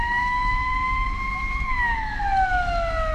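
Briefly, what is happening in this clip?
Emergency vehicle siren wailing.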